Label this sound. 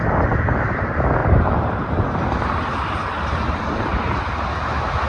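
aircraft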